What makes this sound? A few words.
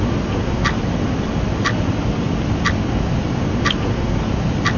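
clock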